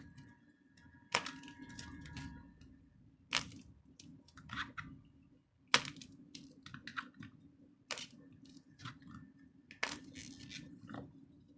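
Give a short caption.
Crisp outer shells of soft-centred purple clay grape balls cracking and crumbling as fingers squeeze them.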